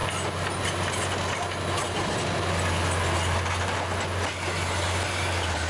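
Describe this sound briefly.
Large Liebherr hydraulic crawler excavator's diesel engine running steadily under working load, a deep continuous drone with dense hydraulic and machine noise over it and a few faint knocks.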